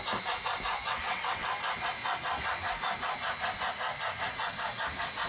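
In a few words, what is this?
model train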